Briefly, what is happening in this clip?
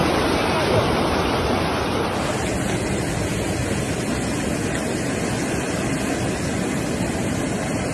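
Fast-flowing floodwater rushing.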